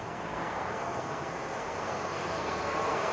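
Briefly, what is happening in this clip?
City road traffic passing.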